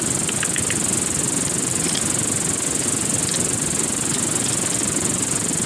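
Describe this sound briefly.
Hatchet chopping limbs off a branch.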